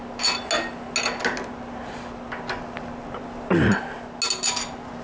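Steel planishing hammer dies clinking and clicking as they are handled and seated in the hammer: a few light metal clicks, a louder clunk about three and a half seconds in, then more clicks, over a faint steady hum.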